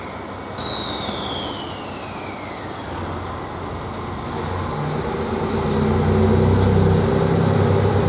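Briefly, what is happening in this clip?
JR Shikoku 2700-series diesel railcar pulling away, its diesel engine revving up and running loudly under load as the train accelerates.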